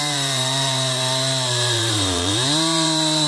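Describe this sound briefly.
Stihl two-stroke chainsaw running hard through a cut in a tree.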